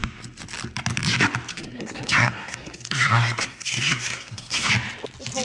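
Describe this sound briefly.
Protective plastic wrap being peeled and crinkled off a new refrigerator, in short irregular rips and rustles.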